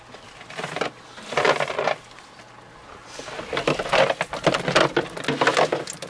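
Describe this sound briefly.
Live shad being shaken out of a cast net into a plastic cooler.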